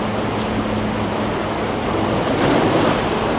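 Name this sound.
surf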